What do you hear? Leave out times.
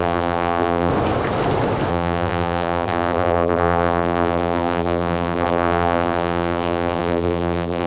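Light traffic on a rain-wet road, tyres hissing and a low hum that swells and eases as vehicles pass, with rain pattering.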